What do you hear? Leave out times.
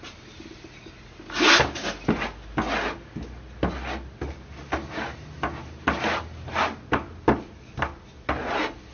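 A hand-held block rubbed over the thin wooden core of a sword scabbard in a long, uneven series of scraping strokes.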